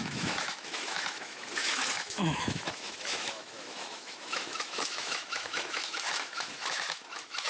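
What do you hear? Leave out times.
Airsoft AK-pattern rifle firing in repeated rapid full-auto bursts, a fast rattle of shots broken by short gaps.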